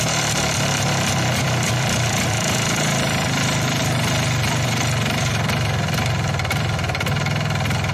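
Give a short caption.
MZ ETZ 250's single-cylinder two-stroke engine idling steadily.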